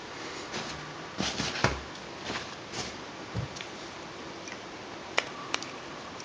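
Handling noise from a flashlight battery carrier and 18650 cells: scattered small clicks and knocks of metal and plastic, with a short rattling cluster about one and a half seconds in and two sharp clicks around five and a half seconds in as the cells are fitted into the carrier.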